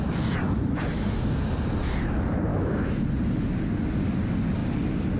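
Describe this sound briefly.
Freefall wind rushing over the camera's microphone during a skydive: a loud, steady rush of wind noise, deepest and strongest at the bottom, its upper hiss shifting now and then as the jumper's body position changes.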